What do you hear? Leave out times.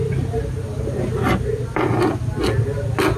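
Kitchen knife chopping on a plastic cutting board.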